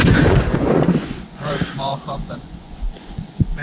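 A man's voice says one word close up, then only faint, distant voices are heard.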